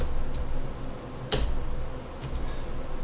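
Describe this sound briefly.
Keystrokes on a computer keyboard.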